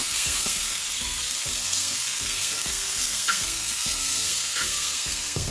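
Pork belly sizzling on a hot cast-iron cauldron-lid griddle (sotttukkeong): a steady hiss of frying fat, with a few light clicks.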